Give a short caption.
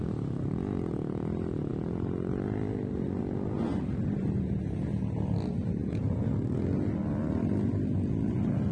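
Several underbone motorcycles racing, their engines revving up and down as they accelerate and pass.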